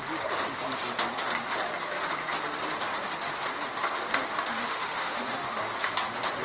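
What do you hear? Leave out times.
Open-air ambience of indistinct voices and general noise, with a pigeon cooing.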